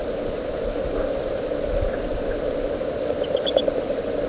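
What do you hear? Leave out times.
Steady hum and hiss of a live-stream nest camera's microphone feed.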